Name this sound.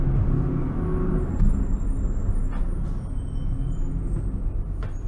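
rumble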